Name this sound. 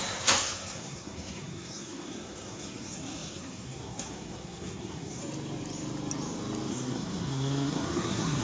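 motorcycle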